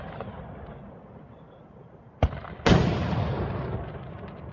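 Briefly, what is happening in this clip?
Aerial firework shells bursting close overhead: four sharp bangs.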